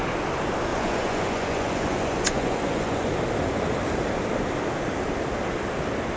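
Ocean surf washing up the beach in a steady rush, close by, with one brief sharp click a little under two and a half seconds in.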